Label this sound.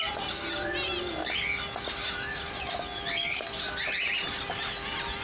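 parakeet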